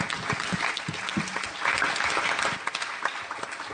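Audience applauding with a dense patter of many hands clapping, which thins out and dies away near the end.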